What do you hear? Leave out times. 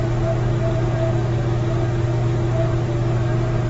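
Steady low electrical hum with a faint hiss: the background noise of a desktop recording setup, with nothing else happening.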